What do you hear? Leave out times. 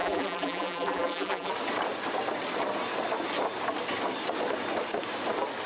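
Sawmill lumber conveyor carrying freshly sawn boards: a steady mechanical clatter with scattered light clicks and knocks.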